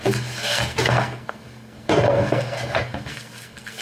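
Cardboard subscription box and its contents being handled: a few sharp clattering knocks and rustles, about a second apart, as an item is lifted out.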